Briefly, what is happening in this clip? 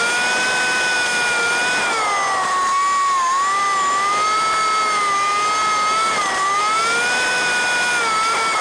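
Cab of a 1956 Dodge Power Wagon on the road: a high-pitched whine from the truck's gearing, rising and falling in pitch with road speed.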